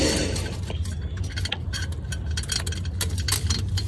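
Irregular light metallic clicks and ticks from an exhaust pre-cat delete pipe and its fasteners being handled and lined up by hand, over a steady low hum.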